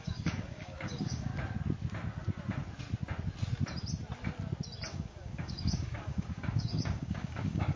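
Footsteps of a group walking on a stony, muddy trail, with a bird repeating a short high chirp roughly once a second. Faint voices of the walkers are mixed in.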